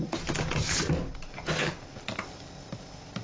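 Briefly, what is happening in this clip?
Clinks and knocks of a glass blender jug and its lid being handled on a kitchen counter.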